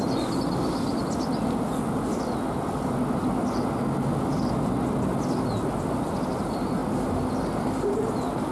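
Distant, steady drone of an LNER Class 43 HST's diesel power cars as the train draws away, with small birds chirping a few times.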